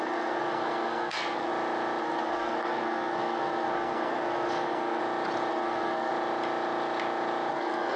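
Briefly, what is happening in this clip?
Air compressor running steadily.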